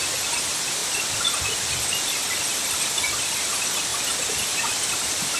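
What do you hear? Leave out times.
Waterfall running steadily into its plunge pool: a constant, even hiss of falling water.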